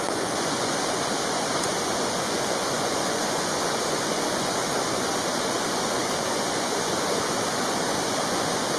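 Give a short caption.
Mountain stream rushing in a steady, even hiss, with a few short, sharp clicks scattered through it.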